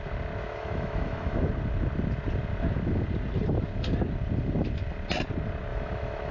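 Wind buffeting the microphone on an open boat at sea, a steady low rumble with a faint even hum under it and a few light clicks, the sharpest about five seconds in.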